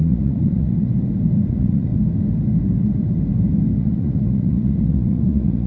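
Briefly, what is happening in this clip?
Steady low rumble of a jet airliner's cabin during descent, engine and airflow noise heard from a window seat near the wing-mounted turbofan.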